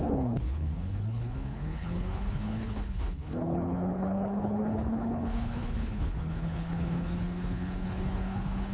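PAL-V flying car's engine, driving on the road and accelerating: the engine note falls sharply and climbs again near the start, rises, breaks briefly about three seconds in, then holds steady and steps down to a slightly lower note about six seconds in, like gear changes.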